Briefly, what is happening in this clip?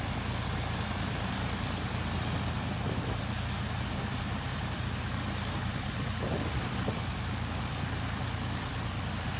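A single Rolls-Royce Merlin V12 engine of an Avro Lancaster bomber running steadily at low power on a ground run after maintenance, a deep, even drone with no change in speed.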